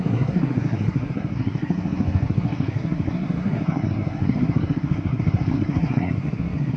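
Many motorcycle and scooter engines idling and creeping along close by, a steady low rumble with a fast, even pulse.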